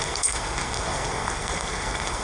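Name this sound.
wood fire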